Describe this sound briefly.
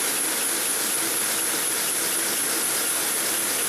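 Multi-blade granite block cutter sawing through a granite block under cooling water spray: a steady mechanical noise with the hiss and splash of water and a high, even whine over it.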